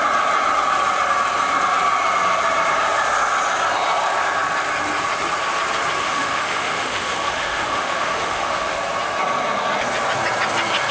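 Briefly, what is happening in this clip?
American Flyer S-gauge toy trains running on metal sectional track: a steady hum of the locomotive motors and wheels rolling on the rails, with two runs of rapid clicking.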